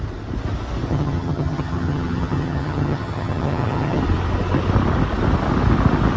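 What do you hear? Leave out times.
First-generation Ford Figo petrol car driving over a rough dirt track: a steady low rumble of engine and tyres, with wind buffeting the microphone.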